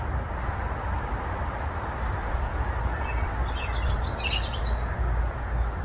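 Steady outdoor background noise with a low rumble, and a brief flurry of faint bird chirps about three to four seconds in.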